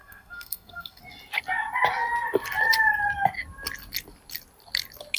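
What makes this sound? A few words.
rooster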